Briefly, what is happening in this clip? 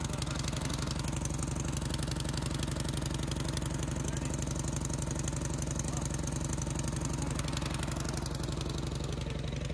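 Small gas engine of a Craftsman snow blower being started: a few short, uneven cranking sounds.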